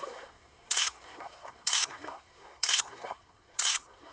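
Rhythmic water splashing: a short, sharp splash about once a second, with softer sloshing between.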